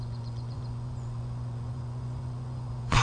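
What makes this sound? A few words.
gunshot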